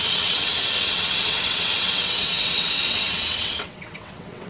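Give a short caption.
A Jomo Tech Lite 40 vape with a freshly rebuilt coil head is test-fired.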